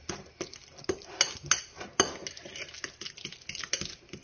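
A utensil mixing guacamole (mashed avocado with seasoning and lime juice) in a bowl: irregular clicks and taps against the bowl, several a second, thinning out in the second half.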